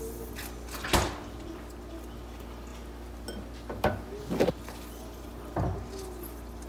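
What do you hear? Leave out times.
Kitchen handling sounds: scattered knocks and clicks of containers and utensils on a countertop over a faint steady hum.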